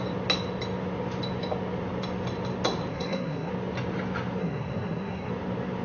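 Metal spoon lightly clinking and scraping inside a glass jar, a scattering of small ticks, over a low steady hum.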